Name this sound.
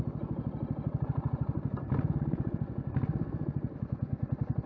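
motorcycle engine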